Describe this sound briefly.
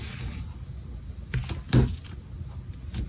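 Mostly quiet.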